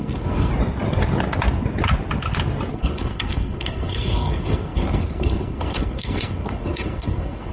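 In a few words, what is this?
film camera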